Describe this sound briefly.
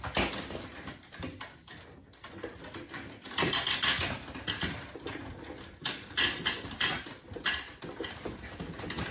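Wires being handled and fastened inside a residential electrical breaker panel: an irregular run of small clicks, taps and rustles of wire against the metal box.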